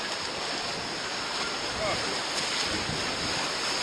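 Whitewater rapids rushing steadily around an inflatable raft as it drops down a steep chute of churning water.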